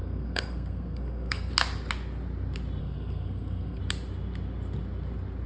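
Scattered sharp clicks and taps as a smartphone is handled and turned over on a repair bench mat, about half a dozen in all, the loudest a quick pair near the middle, over a steady low hum.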